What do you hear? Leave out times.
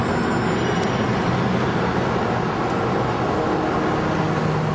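Steady engine, tyre and wind noise of a car at motorway speed, heard from inside the cabin.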